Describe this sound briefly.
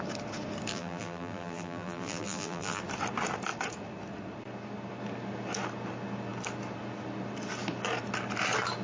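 Small metallic clicks and rattles from a brass padlock cylinder being taken apart by hand, its plug worked out with a plug follower while a key on a ring jingles.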